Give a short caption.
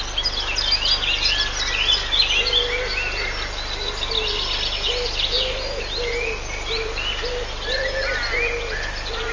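Dawn chorus of many songbirds: overlapping high chirps and trills throughout.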